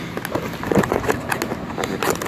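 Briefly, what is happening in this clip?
Plastic packaging bags crinkling and rustling as parts are handled out of a cardboard box, with scattered clicks and knocks.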